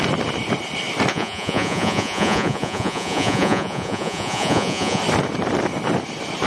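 A train running at speed, heard from a carriage window: a steady loud rumble with constant rattling, and wind buffeting the microphone.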